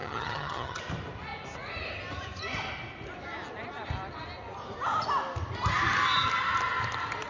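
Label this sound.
volleyball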